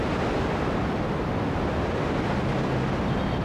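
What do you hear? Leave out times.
Sea waves washing and breaking on the shore, with wind on the microphone.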